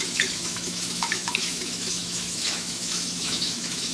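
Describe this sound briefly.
Wire whisk beating eggs in a ceramic dish, with many light irregular clicks and scrapes against the dish, over a steady sizzle of sausage frying in a skillet.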